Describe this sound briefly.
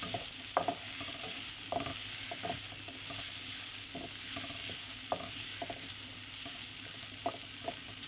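Chopped red onions sizzling in hot oil in a nonstick frying pan, with a wooden spatula clicking and scraping against the pan as they are stirred. The onions are being sautéed until they soften and turn light brown.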